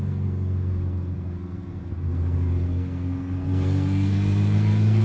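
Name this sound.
race car engine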